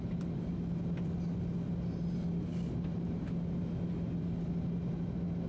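Airliner cabin noise in flight: the steady rumble of jet engines and airflow, with a constant low hum.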